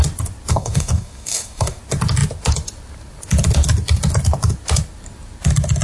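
Typing on a computer keyboard: irregular runs of quick keystrokes separated by short pauses.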